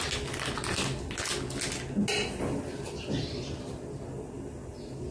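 Light clicks and taps of a utensil, then a knife stirring rice in water in a steel kadhai. A louder swishing and scraping starts suddenly near the end.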